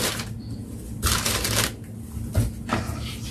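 Thin clear plastic wrapping rustling and crinkling in several short bursts as it is handled and pushed aside, while a folded cloth tote bag is pulled out and unfolded.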